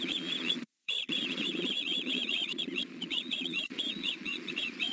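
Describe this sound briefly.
Juvenile ospreys food-begging: a continuous run of rapid, high, repeated chirping whistles from several young birds at once.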